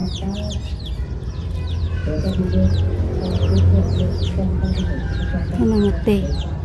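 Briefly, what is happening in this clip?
Chickens clucking: a hen's lower clucks come a few times, over a steady stream of rapid, high, downward chirps like chicks peeping.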